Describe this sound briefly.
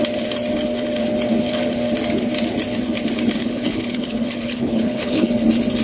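Stick (arc) welding on a steel pipe-to-elbow joint.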